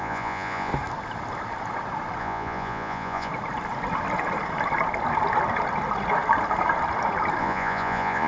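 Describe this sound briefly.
Scuba regulator exhaust bubbles gurgling underwater, heard through a GoPro Hero 3+ underwater housing as a muffled rushing noise.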